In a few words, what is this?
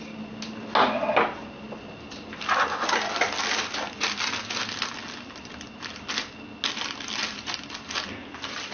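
packaging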